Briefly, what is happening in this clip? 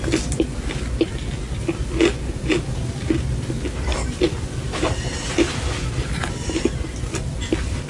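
Close-up biting and chewing of a frosted cupcake topped with cereal, with short crunches.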